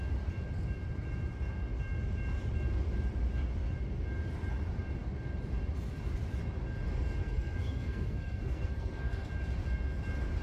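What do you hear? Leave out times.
Covered hopper cars of a freight train rolling past at track level.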